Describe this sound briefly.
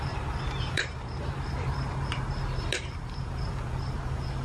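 Hand snips cutting through the wires of green-coated steel garden fence.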